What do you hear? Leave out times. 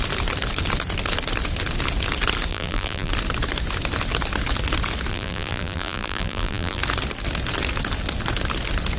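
Steady rain: a dense, even patter of many small drops falling close by, with no let-up.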